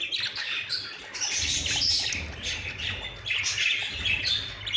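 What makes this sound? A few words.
budgerigar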